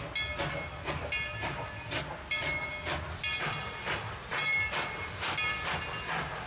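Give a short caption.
Steam locomotive working.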